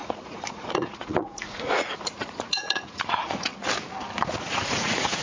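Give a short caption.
Close-miked eating sounds: a wet slurp as a sauce-soaked piece of food is sucked in.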